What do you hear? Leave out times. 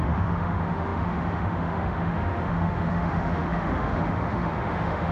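Steady mix of road traffic and airport ground noise, with a constant low hum running under it.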